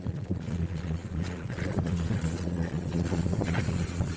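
Wind buffeting the action camera's microphone while a Trek Roscoe 8 hardtail mountain bike descends a rough trail, a steady low rumble with frequent sharp clicks and knocks of the bike rattling over bumps.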